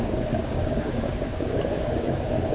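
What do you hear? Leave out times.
Steady, muffled low rumble of water, recorded underwater in a garden koi pond, with a faint constant hum beneath it.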